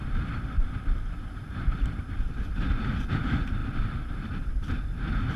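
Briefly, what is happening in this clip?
Strong wind buffeting the microphone: a continuous low rumble with repeated sharp gusts.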